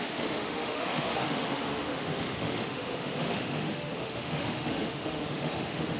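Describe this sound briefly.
An electric freight locomotive and a long line of container wagons pass at speed: a steady rumble of wheels on rail with repeated clickety-clack over the rail joints.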